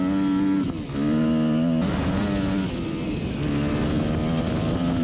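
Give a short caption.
Dirt bike engine running under way, its pitch climbing and falling as the throttle is opened and eased off.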